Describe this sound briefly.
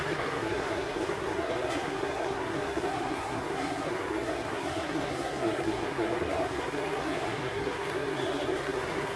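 Steady hum of a CNC press brake's hydraulic power unit running idle, its electric motor and pump turning without a bend stroke.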